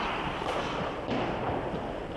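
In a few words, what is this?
ice skates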